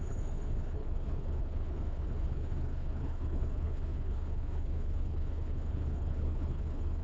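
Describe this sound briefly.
Steady low rumble of a 2003 Gillig Advantage transit bus's engine and drivetrain heard from inside the passenger cabin.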